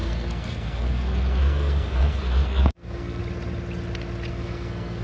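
Heavy machinery engine running steadily under a heavy low rumble. The sound cuts off abruptly about two and a half seconds in, then a steadier engine hum with a constant tone carries on.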